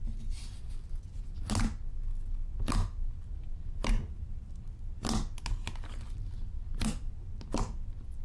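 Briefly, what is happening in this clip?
Slime being squeezed and kneaded by hand, giving dense crackling and popping.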